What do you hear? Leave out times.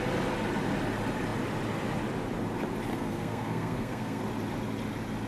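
Car engine idling, heard from inside the cabin as a steady low hum with a faint background rush.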